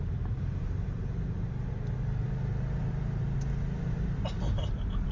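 Subaru Impreza WRX STi sedan's turbocharged flat-four engine and tyre noise heard from inside the cabin while driving: a steady low drone.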